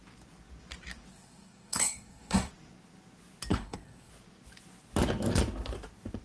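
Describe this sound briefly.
Clicks, knocks and plastic rattles of an old cordless electric screwdriver's housing being pried and taken apart with a screwdriver, over low handling rumble. Irregular sharp knocks.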